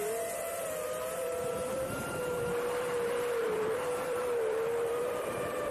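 TBS Oblivion FPV quadcopter's brushless motors and propellers buzzing close to the onboard camera's microphone, a steady whine whose pitch dips and rises slightly with throttle changes.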